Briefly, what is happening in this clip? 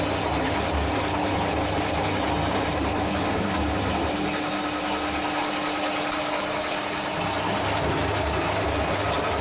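Predom Westa 85 front-loading washing machine in its wash cycle, the motor turning the drum and tumbling wet, foamy laundry.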